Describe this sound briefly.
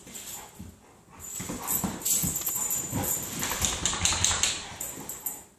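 Two Dogo Argentinos play-fighting: dog vocal sounds mixed with scuffling and knocks of bodies and paws.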